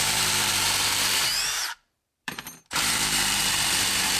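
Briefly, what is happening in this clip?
Milwaukee M18 Fuel 1/4-inch hex impact driver hammering lag screws out of a log, five runs in a row with short pauses between.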